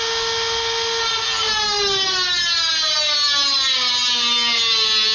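Handheld rotary tool with a cut-off wheel cutting an aluminium wing spar to length: a high motor whine that holds steady for about a second and a half, then falls steadily in pitch as it cuts, dropping again suddenly near the end.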